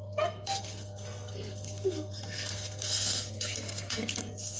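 Scattered light clinks and scrapes of metal pizza pans and a metal server on a table as pizza is handled, over a steady low hum.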